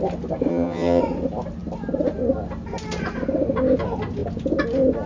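Puter doves cooing repeatedly in low, pulsing calls, with a few light metallic clicks of leg rings being handled.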